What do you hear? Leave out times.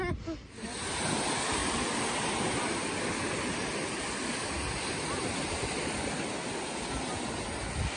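Small surf breaking and washing up on a sandy beach, with wind on the microphone.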